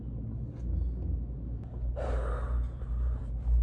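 A woman's heavy, audible breath about two seconds in, lasting about a second, from being hot and short of breath after wearing a face mask.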